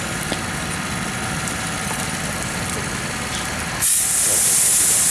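A fire hose nozzle opens about three and a half seconds in, and the water spray starts with a sudden loud, steady hiss as it is directed into the burning cell. Before that there is only a steady low rumble.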